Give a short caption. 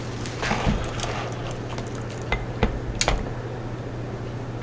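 Plastic deco mesh rustling as it is unrolled and smoothed flat by hand on a cutting mat, with scattered light clicks and taps. A steady low hum runs underneath.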